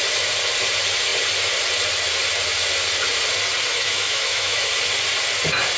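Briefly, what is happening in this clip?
Steady frying sizzle of food in hot oil.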